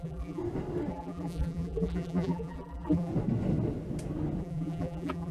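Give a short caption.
Cabin of a moving JR West 221 series electric train: the steady running rumble of wheels on rail, with a few sharp clicks along the way.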